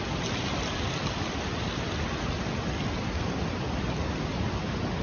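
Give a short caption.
Ocean surf and shallow incoming tide water washing across flat sand.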